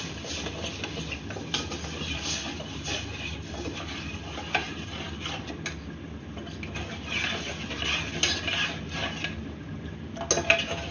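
Steel spoon stirring milk and jowar flour in a stainless steel saucepan, with repeated scrapes and clinks of the spoon against the pan, pausing briefly twice.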